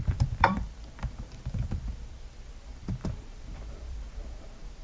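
Computer keyboard typing: scattered, irregular key clicks as a short command is typed, over a faint steady low hum.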